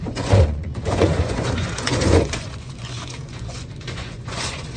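Several knocks and bumps of goods being grabbed and shifted on a metal store shelf, the loudest about half a second in and again around two seconds, over a steady low store hum.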